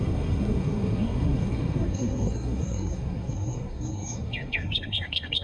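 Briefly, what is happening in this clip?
Common nightingale singing in a high wind.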